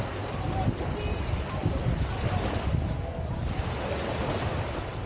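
Small waves lapping and washing up on a sandy beach, with wind rumbling on the microphone; one wash swells up about two and a half seconds in.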